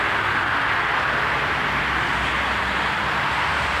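AŽD 71 level-crossing warning bell ringing rapidly and continuously while the crossing is closed, with a low steady rumble underneath.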